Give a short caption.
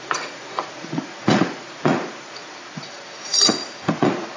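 Small pieces of steel cut from an ice skate blade, and a square steel tube canister, clinking and knocking as they are handled and set down on a wooden workbench. About ten knocks.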